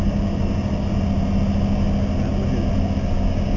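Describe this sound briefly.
Sports car engine pulling hard in gear during a run, heard from inside the cabin: a loud, steady note that climbs slowly, over heavy road and wind noise.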